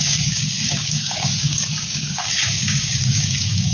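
Sliced bitter gourd (karela) frying in hot oil in a karahi, with a steady sizzle just after the slices go in, over a low steady hum.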